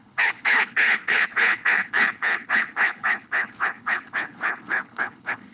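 Duck quacking in one long laughing run of about twenty quacks, some four a second, growing fainter toward the end.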